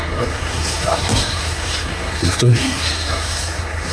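A car engine idles with a steady low hum, heard from inside the cabin. A single sharp click or knock sounds about a second in.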